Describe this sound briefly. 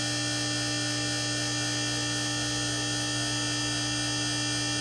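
Steady low electrical hum with faint higher tones above it, unchanging in pitch and level throughout.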